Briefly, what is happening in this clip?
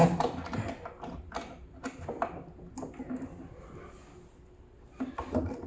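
Hands fitting a stepper motor and its 3D-printed plastic clamp onto a Dobsonian's ground board: irregular clicks, knocks and rubbing as the clamp is pressed down and forward to tension the azimuth drive belt.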